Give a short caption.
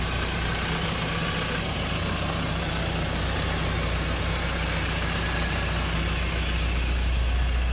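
2009 Hyundai Porter II pickup's diesel engine idling steadily.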